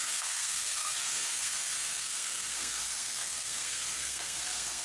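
Water-soaked potato sticks sizzling loudly in hot oil in a frying pan as they are stirred with a wooden spatula: a steady, bright hiss.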